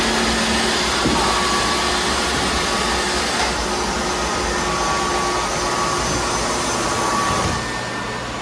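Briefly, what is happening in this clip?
Several robot vacuums running at once on a hardwood floor: a steady whir of motors and brushes with faint whining tones.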